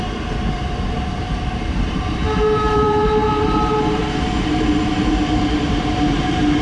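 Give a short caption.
A South Shore Line electric passenger train passing close by, sounding its horn in several multi-tone blasts over the rumble of its wheels.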